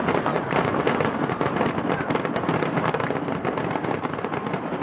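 Fireworks going off in a dense, rapid barrage of crackling pops and bangs, thinning slightly near the end.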